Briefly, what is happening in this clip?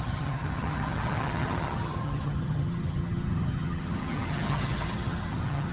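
Road traffic: cars passing one after another in repeated swells of tyre and engine noise.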